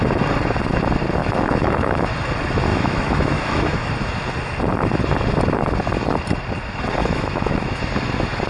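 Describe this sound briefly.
Motorcycle riding through traffic.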